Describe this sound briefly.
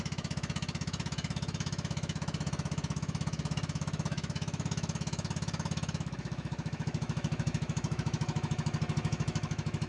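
Outrigger fishing boat's engine running.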